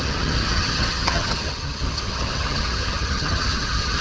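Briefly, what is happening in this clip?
Big whitewater rapid at high flow, rushing and splashing around a kayak, heard up close from the boat with water spray and wind buffeting the microphone. The level surges unevenly as the boat runs through the waves.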